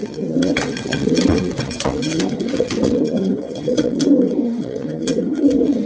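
Racing pigeons cooing, several birds overlapping without pause, with scattered sharp clicks and knocks among them.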